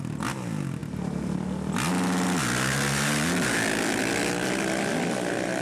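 Two sport ATVs revving at the start line, then launching at full throttle about two seconds in. The engine pitch climbs and drops back as they shift up, and the engines stay loud as they race away.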